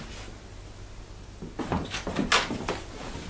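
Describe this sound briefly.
Cello and bow being handled and settled into playing position: scattered light knocks and rustles.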